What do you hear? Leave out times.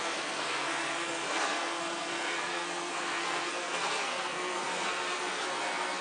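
Double-chuck veneer peeling lathe running as it peels a log into a continuous veneer sheet: a steady machine noise with a motor hum that slowly rises in pitch.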